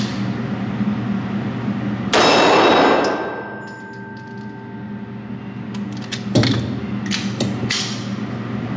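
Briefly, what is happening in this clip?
Walther P38 9mm pistol shots echoing in a concrete indoor range.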